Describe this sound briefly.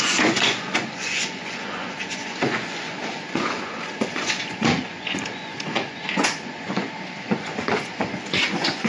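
Knocks, clicks and scuffs of a removed exterior door being handled and carried, with footsteps on wooden deck boards.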